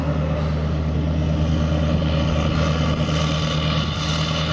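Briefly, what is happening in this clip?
Cat Challenger MT865B tracked tractor's 510 hp Caterpillar C18 diesel running steadily under load while it pulls a Super Simba press disc cultivator through stubble.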